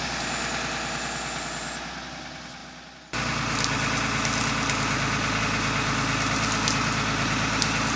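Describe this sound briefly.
Farm tractor's engine running steadily under load as it powers the hydraulic loading crane.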